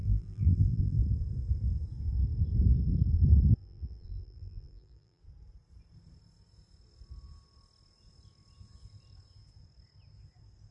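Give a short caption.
A steady high insect trill over an open field.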